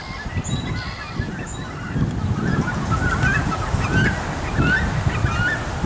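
Cormorants at the nest calling with bills raised: a run of short, high squeaky calls, about two a second, over a rough low rumble, growing louder after about two seconds.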